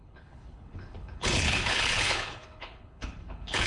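Two loud bursts of rapid mechanical hammering, each about a second long, as a bolt is driven out of a car's front suspension.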